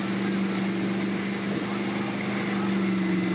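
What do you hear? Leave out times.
Tow boat's engine running at a steady drone.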